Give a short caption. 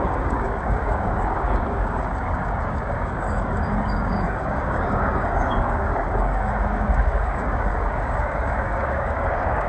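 Insects chirping in a rapid, even, high-pitched pulse, over a steady low rumble.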